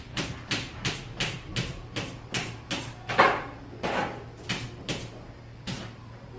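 A cat's claws scratching at the plastic sides of its litter box instead of burying the litter: quick, rhythmic scrapes about three a second, with two longer, louder strokes midway, stopping about six seconds in.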